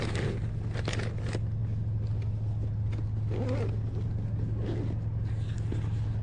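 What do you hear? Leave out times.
Engine idling steadily.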